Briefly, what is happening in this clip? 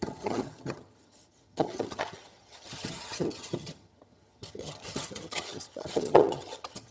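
Packing handling noise: a plastic-wrapped unit, cardboard box flaps and styrofoam inserts knocked, scraped and rustled irregularly as the unit is packed into its box.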